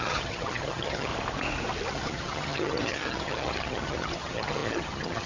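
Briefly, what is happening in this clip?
Sea water lapping and washing against shoreline rocks: a steady low wash with small splashes here and there.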